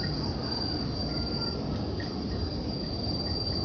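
Insects trilling in one steady, high-pitched tone, over a low rumble, with a few faint short chirps.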